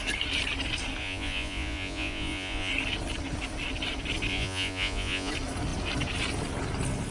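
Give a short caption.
Bicycle ridden along a rough dirt path: a steady low rumble of tyres and wind on the microphone, with frequent small clicks and rattles as the bike jolts over the ground.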